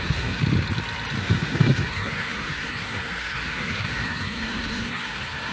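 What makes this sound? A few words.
truck engine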